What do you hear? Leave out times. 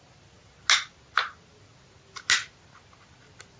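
Opel Corsa D rear door lock mechanism, freshly reassembled with its spring, clicking as its plastic lever is worked by hand.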